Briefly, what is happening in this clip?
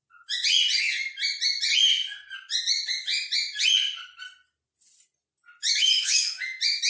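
Cockatiel chirping in long runs of rapid, high chirps, broken by short pauses.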